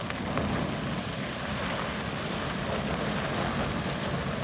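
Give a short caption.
2000 Ford Econoline E350's 5.4-litre V8 gas engine idling steadily, with a rushing hiss over it.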